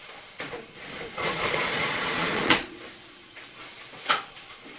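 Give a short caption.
Metal handling at an open oven.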